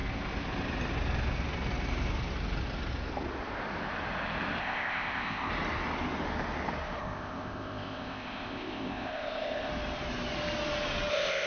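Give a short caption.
Road traffic passing close by on a city street.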